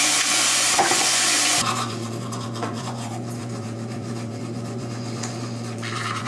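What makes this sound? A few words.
water tap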